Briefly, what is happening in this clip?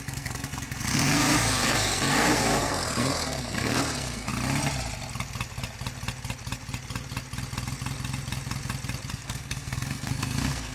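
1952 Royal Enfield motorcycle's overhead-valve engine kick-started: faint kicks.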